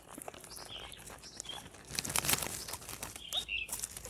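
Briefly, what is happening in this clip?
Guinea pigs chewing and crunching on flowers and greens: a dense run of quick crisp clicks and rustles, with a few short high chirps now and then.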